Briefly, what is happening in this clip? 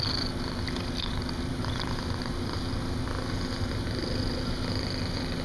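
A calico cat purring steadily, a soft low rumble, as it is stroked and scratched about the head.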